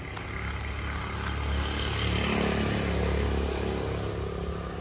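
A motor vehicle passing by, its engine rumble and tyre hiss swelling to a peak about three seconds in and then fading.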